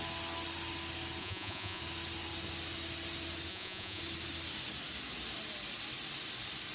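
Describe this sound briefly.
CNC milling machine cutting a linen phenolic part with an end mill, its motors humming in several steady tones over a constant hiss.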